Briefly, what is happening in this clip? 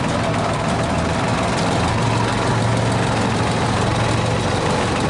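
Work boat's engine running steadily at close range while it drives a rope winch hauling a sunken car up from the seabed.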